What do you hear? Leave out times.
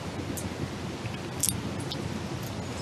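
Grey squirrels gnawing nuts and seeds on the ground, heard as faint scattered clicks and crunches over a near-silent background.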